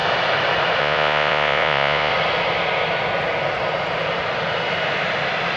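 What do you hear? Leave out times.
Boeing 777-200ER's twin GE90 turbofans running as the airliner rolls along the runway after landing.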